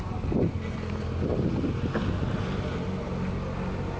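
An engine running steadily with a low drone and a faint hum.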